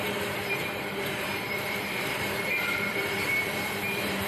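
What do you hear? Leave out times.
Automatic cutlery packing machine running: a steady mechanical hum with a thin whine over it and a few light knocks.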